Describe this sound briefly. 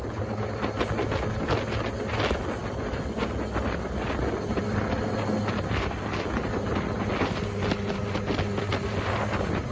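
Yamaha YZF-R6's 600cc inline-four engine running at a steady cruising pace, under heavy wind noise buffeting the microphone.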